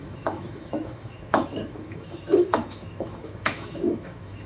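Wooden spatula scraping and knocking against a heavy brass kadai as thick wheat halwa is stirred without pause, in short irregular clicks and scrapes about two a second. The halwa has cooked down to the point where it comes away from the pan.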